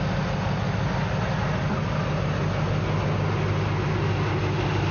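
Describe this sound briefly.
Pickup truck engine idling steadily, a deep even low rumble.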